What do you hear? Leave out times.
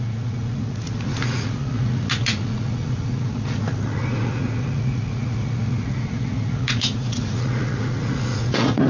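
Steady low electrical hum.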